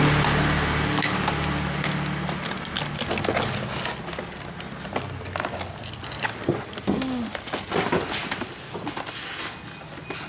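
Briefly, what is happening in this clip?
Cardboard box and plastic packaging of a toy cash register being handled and opened: rustling and scraping in several stretches, with scattered clicks and knocks of plastic.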